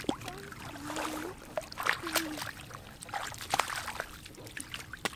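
Splashing and sloshing in shallow muddy water as a child wades and snatches at fish by hand, with a run of sharp splashes, loudest in the middle.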